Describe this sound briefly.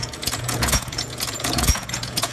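Camdex brass processing machine running.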